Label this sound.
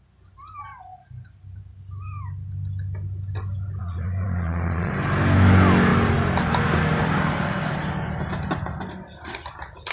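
kitten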